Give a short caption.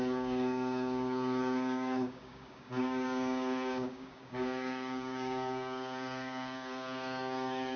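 Hurtigruten coastal ship's horn sounding three loud blasts of one deep steady note.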